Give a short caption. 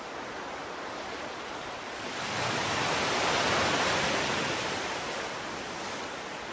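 Sea waves.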